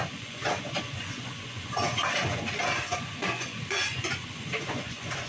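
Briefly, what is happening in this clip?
Kitchen clatter: metal plates, bowls and utensils knocked and set down on a tiled counter, in scattered clinks and knocks, a few of which ring briefly. Under them runs a faint steady hiss.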